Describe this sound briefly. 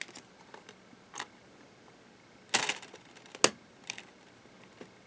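Plastic clicks and clacks from a multi-disc DVD case being handled as its hinged disc trays are turned, with discs shifting in the trays.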